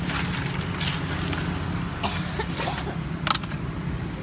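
A hand rummaging in a plastic cooler box of ice, making a few short knocks and rattles; the sharpest comes about three and a half seconds in. A steady low traffic hum runs underneath.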